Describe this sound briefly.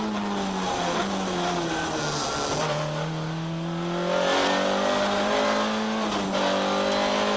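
Škoda Felicia Kit Car 1600 rally car's four-cylinder engine heard from inside the cabin, running hard at high revs under full throttle. The pitch dips briefly at gear changes.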